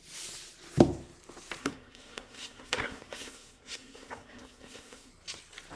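A hardcover book and paper being handled close to the microphone: short rustles and a string of light knocks and clicks, with one heavier thump about half a second in.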